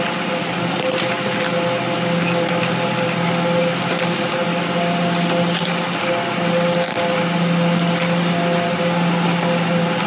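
Glossy pages of a large photobook being handled and turned, with a few soft paper flicks and taps over a steady low hum and hiss.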